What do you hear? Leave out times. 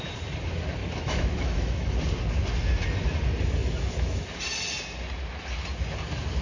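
Freight cars, covered hoppers and tank cars, rolling past at a grade crossing.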